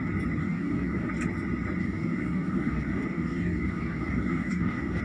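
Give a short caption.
Jet airliner engines at taxi power heard from inside the cabin: a steady low rumble with a high whine on top, level throughout as the plane taxis.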